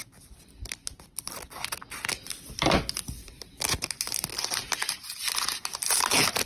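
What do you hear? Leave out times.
Foil wrapper of a Panini NBA Hoops Premium Stock trading-card pack crinkling in the hands and being torn open.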